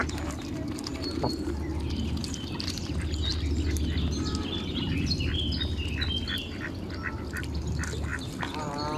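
Mallard ducklings peeping: many short, high calls, thickest in the middle, over a steady low rumble. There is a sharp sound right at the start and a lower, wavering call near the end.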